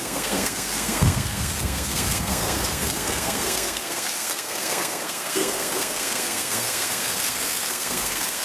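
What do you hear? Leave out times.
Heavy rain pouring steadily in a tropical thunderstorm, a dense hiss throughout.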